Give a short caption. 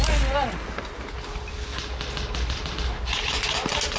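Airsoft gunfire.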